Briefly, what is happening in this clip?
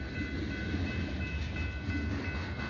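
A freight train's boxcars rolling past a grade crossing: a steady low rumble with wheel clatter.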